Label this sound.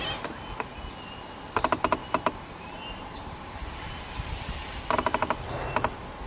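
leaf whistle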